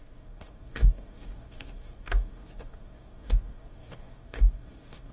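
2016 Panini Phoenix football cards being flipped through in the hand, a sharp tap or snap about once a second as each card is slid off the stack, four louder ones with fainter clicks between.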